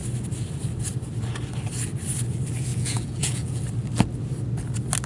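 Hockey trading cards handled and slid against each other by cotton-gloved hands: light scattered clicks and card-on-card rustles, with one sharper snap near the end, over a steady low background hum.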